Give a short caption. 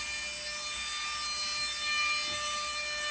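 Angle grinder with a grinding wheel cutting through a stripped steel bolt: a steady motor whine over the continuous grinding noise of the abrasive wheel on metal.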